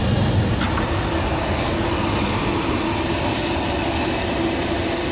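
Steam hissing steadily and loudly from a fired fire-tube boiler under pressure. The steam blower is jetting to force draft through the wood fire.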